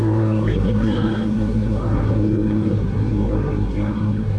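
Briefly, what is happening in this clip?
Low, steady rumble of a motor vehicle engine running nearby, its pitch shifting a little now and then, with a few short high chirps over it.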